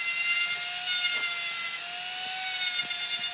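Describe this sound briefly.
Handheld rotary tool with a small grinding stone running at a steady high-pitched whine while grinding down a small toy car body. The pitch sags and recovers as the stone is pressed against the work.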